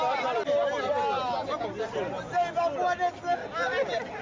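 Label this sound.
voices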